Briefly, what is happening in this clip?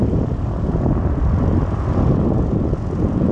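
Piston engines of propeller-driven light aircraft running at low power on the ground as they taxi.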